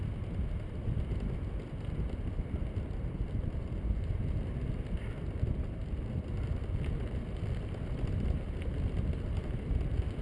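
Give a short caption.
Wind rushing over the microphone with tyres rolling over a gravel path, a steady rumbling noise with no engine tone.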